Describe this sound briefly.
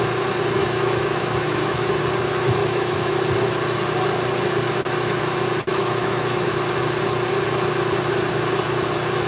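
KitchenAid stand mixer running at a steady speed, its motor humming as it whips egg whites for Italian meringue.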